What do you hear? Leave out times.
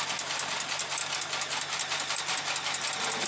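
Metal clinking and rattling of a linked ammunition belt being handled and fed by hand into a deck gun's feeder.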